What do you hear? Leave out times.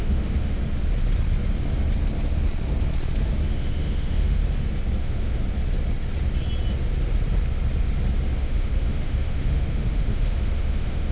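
Steady low rumble of a car driving at highway speed, heard from inside the cabin: road and engine noise.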